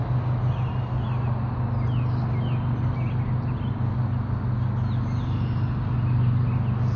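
A steady low hum with songbirds chirping repeatedly over it.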